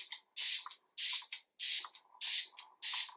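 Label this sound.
spray bottle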